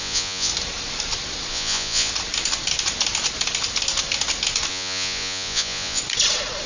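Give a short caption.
Computer keyboard being typed on: runs of quick key clicks separated by short pauses.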